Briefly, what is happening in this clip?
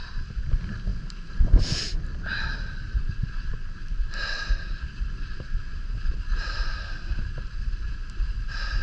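Skis sliding down groomed snow.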